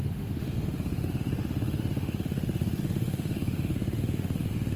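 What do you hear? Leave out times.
Dense road traffic, mostly motorcycles with some cars, crossing a railway level crossing: a steady low rumble of many small engines running and pulling away together.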